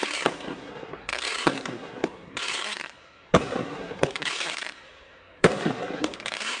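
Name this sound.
fireworks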